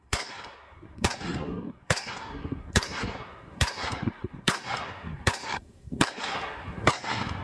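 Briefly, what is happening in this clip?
.22 LR rimfire pistol shots.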